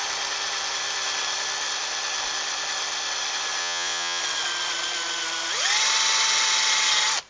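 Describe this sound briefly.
Electric drill spinning a wire cup brush against a Tecumseh small-engine cylinder head, scouring off carbon deposits.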